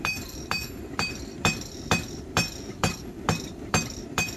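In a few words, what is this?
anvil hammering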